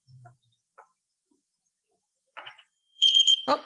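An Arduino buzzer gives one short, high-pitched beep a little over three seconds in. It sounds as the board comes back after a bad pin connection.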